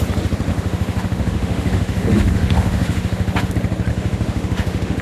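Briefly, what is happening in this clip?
Engine running steadily at idle: a low, even drone, with a few faint clicks.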